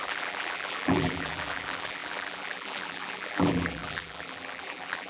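Audience applauding steadily, with two low drum beats about two and a half seconds apart.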